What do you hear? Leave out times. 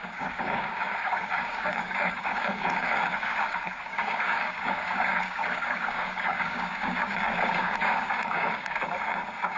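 Water rushing and splashing along the hull of a 505 racing dinghy sailing fast through chop, mixed with wind buffeting the microphone: a steady rush of noise.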